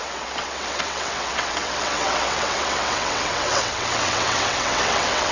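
Steady hiss with a low hum underneath, growing louder over the first few seconds and then holding, with a few faint clicks.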